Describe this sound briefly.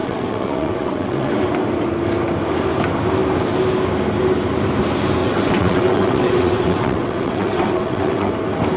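Hydraulic excavators working: a diesel engine running under a steady hydraulic whine, with irregular clunks and rattles of spoil and rubbish being tipped into open steel railway wagons.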